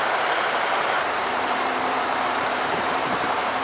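Steady vehicle engine noise, as of idling vehicles, with a constant hiss; a steady low hum joins about a second in.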